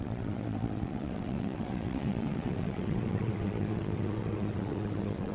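Air-conditioning outdoor units running close by, a steady low machine hum from their compressors and fans.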